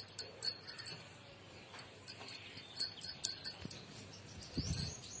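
Light metallic clinking and jingling from stirring flour, cocoa powder and oil in a stainless steel bowl, in two bursts of quick clinks a few per second. A soft knock about four and a half seconds in.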